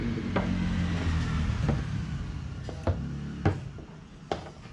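Utensils clinking against a dinner plate, six or so short sharp clicks about once a second, over a low steady hum.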